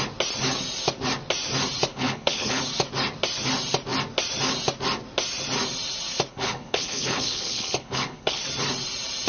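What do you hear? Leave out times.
Autotronik SMT pick-and-place machine at work.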